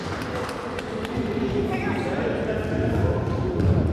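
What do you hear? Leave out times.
Indoor futsal play in a reverberant sports hall: a ball is kicked and bounced and feet thud on the wooden floor in sharp knocks throughout, while children's voices shout indistinctly.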